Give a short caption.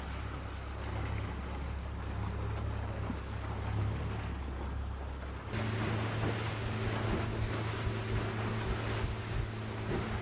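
Boat engine running underway, with water rushing past the hull and wind on the microphone.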